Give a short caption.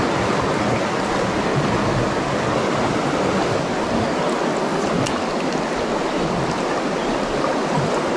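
Shallow mountain trout creek babbling over rocks, a steady rushing.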